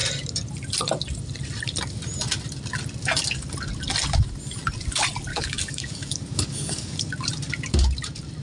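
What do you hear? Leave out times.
Wet fishing handline being hauled in by hand over the side of a wooden outrigger boat: irregular drips and small splashes of water falling from the line, over a low steady hum.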